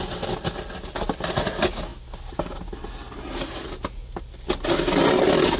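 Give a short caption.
A taped cardboard shipping box being cut open and unpacked by hand: irregular scraping, tearing and rustling of tape and cardboard flaps.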